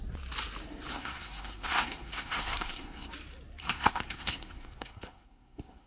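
Footsteps crunching and rustling on dry leaves and dirt, in irregular bursts over a low rumble. About five seconds in it drops quieter to a few soft, separate footfalls on the dirt path.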